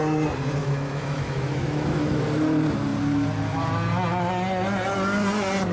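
Hot rod race car's engine running hard, its note stepping down and up as the car goes into the bend, then wavering near the end.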